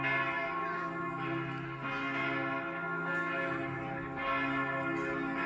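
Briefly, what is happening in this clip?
Several large church bells ringing together in a continuous peal, their strikes overlapping and the tones hanging on between them.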